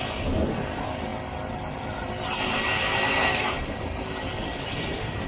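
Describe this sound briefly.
Single-cylinder two-stroke engine of a 1967 Ski-Doo Olympique snowmobile running steadily under way, with the rush of the ride.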